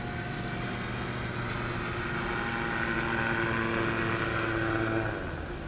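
Engine of another ultralight trike running some way off, a steady hum that grows louder for about five seconds and then falls away sharply a little before the end.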